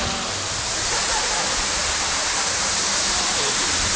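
Steady, even outdoor hiss, brightest in the high range, with no distinct events.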